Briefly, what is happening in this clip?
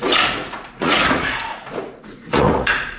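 Irregular clanks and knocks of heavy steel parts being handled around a snowplow mount and its chain.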